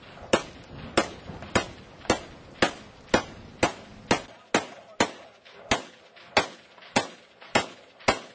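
Rifle fired in steady single shots, about two a second, some sixteen rounds in a row.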